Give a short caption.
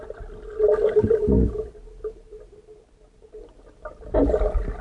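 Muffled underwater sound picked up by a submerged camera.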